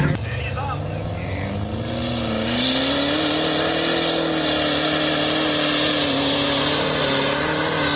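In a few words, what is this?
truck engine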